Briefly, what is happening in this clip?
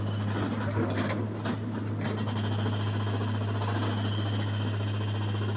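Heavy diesel engine running steadily at a low hum while an excavator loads a tipper truck.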